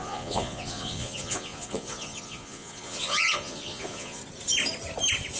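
Chickens clucking and calling, with one louder arched call about three seconds in and scattered clicks and scuffles.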